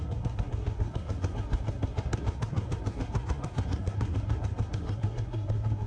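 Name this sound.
tractor engine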